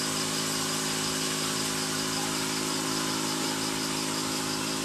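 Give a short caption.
Steady mechanical hum of an aquarium air pump running, with the fizz of its bubble stream and scattered faint clicks.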